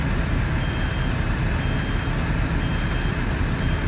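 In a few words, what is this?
fire truck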